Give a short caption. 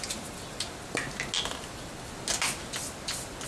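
Scattered light clicks and taps over a steady low hiss.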